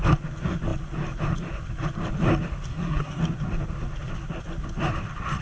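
Footsteps of a group of people walking on a wooden walkway: irregular knocks and scuffs over a steady low rumble.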